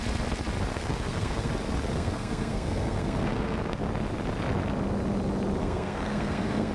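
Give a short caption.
Multirotor drone's propellers and motors humming steadily in flight, the hum drifting slightly in pitch, over a constant rush of air.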